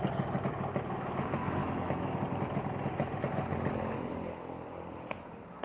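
Yamaha RX-King's single-cylinder two-stroke engine idling with a fast, even beat, getting quieter about four seconds in. Two sharp clicks near the end.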